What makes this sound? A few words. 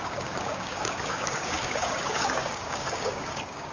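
river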